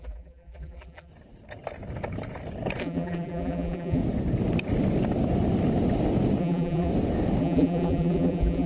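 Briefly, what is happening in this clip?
A few light clicks and knocks.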